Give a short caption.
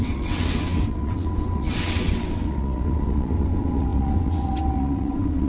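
Train running on rails, heard from the driver's cab: a continuous low rumble with a steady high thin tone.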